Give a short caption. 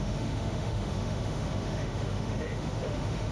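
Ford 289 V8 engine of a 1967 Mustang idling steadily at about 700 RPM, running on freshly set ignition timing after a distributor recurve.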